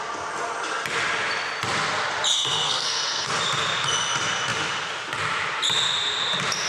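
A basketball dribbled on a hardwood indoor court, bouncing at an irregular pace, with sneakers squeaking sharply on the floor from about two and a half seconds in.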